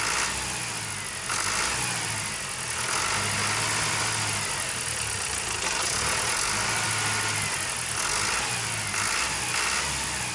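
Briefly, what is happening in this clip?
Tractor engine running.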